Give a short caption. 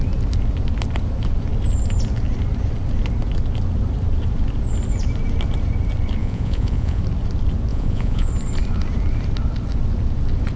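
Grey squirrel gnawing peanuts, with scattered small cracks and clicks, over a steady low rumble.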